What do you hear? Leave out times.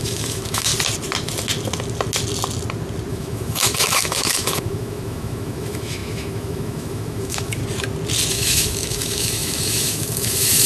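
Foil candy-powder packets crinkling and being torn, among many small clicks of hard plastic toy parts being handled.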